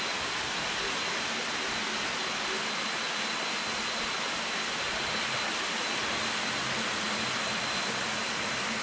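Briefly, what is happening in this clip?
Waterfall: shallow water cascading and splashing down rock slabs close by, a steady, unbroken rush of water.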